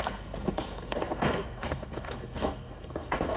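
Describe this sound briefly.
Cardboard packaging and a boxed recorder being handled on a tabletop: several sharp taps and knocks as the box is set down and opened, with light rubbing of cardboard between them.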